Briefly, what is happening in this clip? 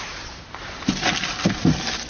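Rummaging through discarded items: hard objects being shifted.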